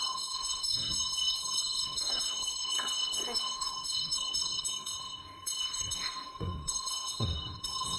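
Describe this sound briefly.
A sustained high ringing of several steady tones held together.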